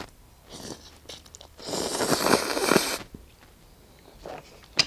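A person slurping a forkful of soupy instant noodles into the mouth, one loud wet slurp lasting just over a second starting about two seconds in, then quiet chewing. A single sharp click near the end.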